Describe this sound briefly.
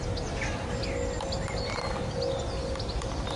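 Outdoor ambience: a low rumble of wind and handling on the microphone, with scattered sharp clicks and taps.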